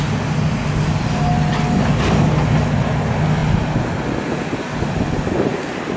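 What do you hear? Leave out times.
Hitachi tracked excavator's diesel engine running steadily while it works demolition rubble, with occasional knocks of concrete being handled by its grab.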